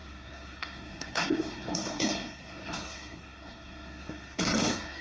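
A cardboard shipping box handled on a table: a few sharp taps and knocks, then a burst of scraping and rustling about four and a half seconds in as the box is turned over and its packing tape is worked at.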